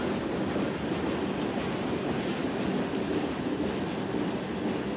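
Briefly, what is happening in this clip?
Freight cars of a manifest freight train rolling past close by: a steady, loud rumble of steel wheels on rail with the clatter and clicking of the wheels over the track.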